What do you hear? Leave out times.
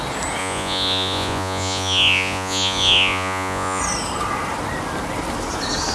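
Birds chirping in short, scattered calls over a steady outdoor hiss.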